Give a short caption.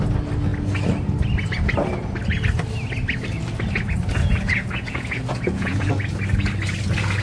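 Ducks calling over and over with short, high calls while being fed, with scattered knocks and clatter among them.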